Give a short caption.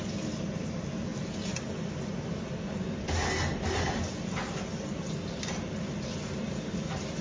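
Shredded chicken in cream sauce sizzling in a frying pan while being stirred, a steady hiss with a few knocks of the utensil against the pan.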